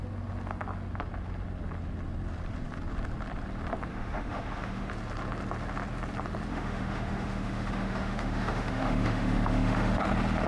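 Mercedes-Benz CLA's four-cylinder engine running at low speed as the car creeps over loose gravel, with the tyres crackling on the stones. The sound grows steadily louder as the car comes closer.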